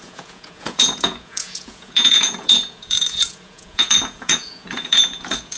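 Clear glass Ramune bottle marbles clinking against one another in a cupped hand: a string of about eight sharp, ringing clinks at an uneven pace.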